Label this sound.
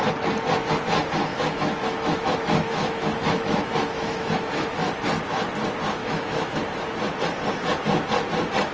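hand saw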